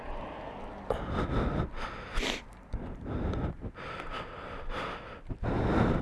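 Wind buffeting the microphone in irregular gusts.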